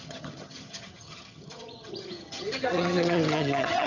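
Voices shouting out during a basketball game: long drawn-out calls that start about halfway through and grow loud in the last second or so, after a few short taps and scuffs from play on the court.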